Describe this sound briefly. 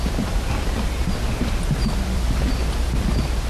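Footsteps on a wooden boardwalk.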